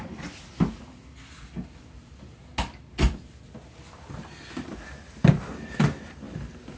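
Cardboard box being handled and set down on a wooden table: a series of knocks and thumps, the loudest about five and a half and six seconds in.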